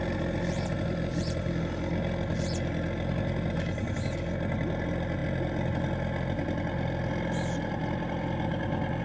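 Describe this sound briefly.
An engine running steadily at an even speed.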